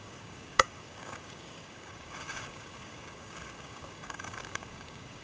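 A single sharp knock about half a second in, the loudest sound, followed by a few short soft rustles, over a steady hiss.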